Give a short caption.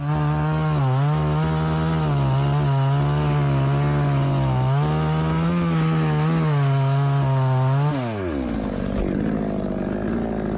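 Two-stroke chainsaw running at high revs while cutting through a teak trunk, its pitch dipping and recovering under load.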